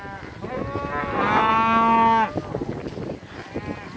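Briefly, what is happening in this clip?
Cattle mooing while being driven by a herding dog.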